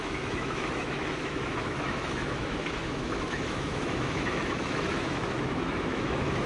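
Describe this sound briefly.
Cat 336 Next Generation hydraulic excavator demolishing a masonry building with a demolition grapple: the engine and hydraulics running under load over a steady rumble and clatter of breaking masonry and falling rubble.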